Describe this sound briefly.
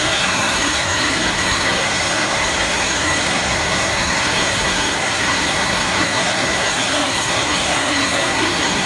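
Jelance double-row eight-spindle CNC mortising machine running, its high-speed spindles milling wooden workpieces: a loud, steady machine noise with several steady hums and whines, one of them pulsing on and off.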